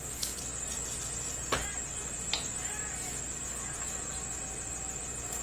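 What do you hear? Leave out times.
Handling of a cardboard trading-card box and its clear plastic card case: a handful of sharp taps and clicks.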